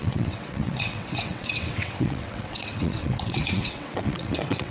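A spoon stirring a thick cocoa mixture in a mug, scraping and clicking against the inside in small irregular strokes.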